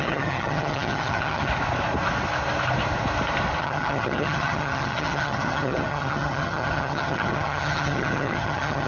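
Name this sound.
farm machinery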